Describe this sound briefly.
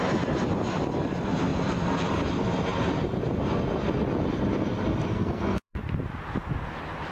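Jet engines of a twin-engine airliner climbing out after takeoff and passing overhead: a loud, steady rushing noise.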